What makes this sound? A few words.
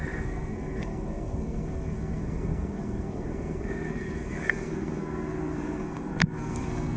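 motor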